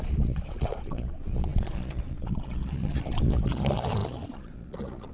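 A hooked bass splashing at the surface beside the boat as it is grabbed by hand, loudest about three and a half seconds in. Wind rumbles on the microphone throughout, with scattered small clicks of rod and reel handling.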